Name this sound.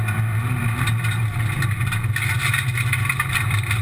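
rally car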